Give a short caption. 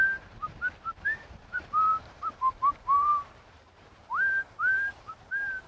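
A person whistling a tune in short, clear notes, many of them sliding up into the pitch.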